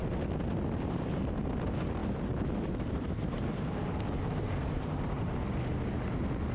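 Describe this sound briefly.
Inside a Ford Crown Victoria race car, its V8 running hard at racing speed, loud with a heavy low rumble.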